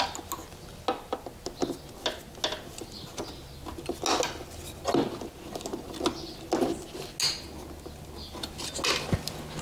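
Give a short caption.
Irregular small clicks and taps from hands working a screw-type hose clamp and rubber intake boot onto a motorcycle carburetor.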